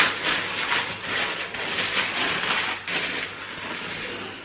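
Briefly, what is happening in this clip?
White tissue paper rustling and crinkling as it is unfolded and lifted out of a box by hand.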